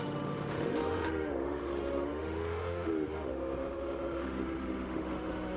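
Yamaha MT-03 motorcycle engine accelerating under the rider. Its pitch drops about half a second in, then climbs, drops again around the middle at a shift, and holds steady near the end.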